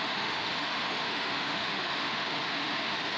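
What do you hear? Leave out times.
CF-340 rollover car wash machine running its wash cycle over a car, a loud steady rushing noise of its water jets, brushes or blowers.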